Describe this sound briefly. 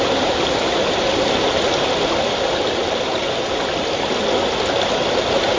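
River water flowing steadily, a constant rush with no other events.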